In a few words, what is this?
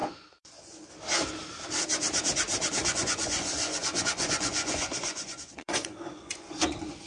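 rubbing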